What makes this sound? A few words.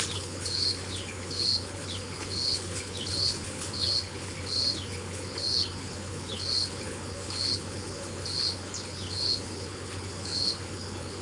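insect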